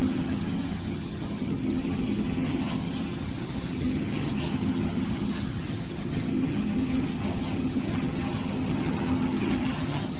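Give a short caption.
Container freight train's flat wagons rolling past close by: a steady rumble of steel wheels on rail with irregular clacks as the bogies cross rail joints.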